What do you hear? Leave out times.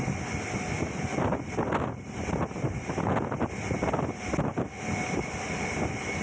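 Wind buffeting the microphone over the running noise of a moving vehicle, with a faint steady whine running through it.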